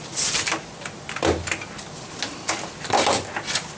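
Irregular clicks and knocks of small hand tools, such as pliers, being handled and set down on a hard tabletop, with the loudest knocks about one and a half and three seconds in.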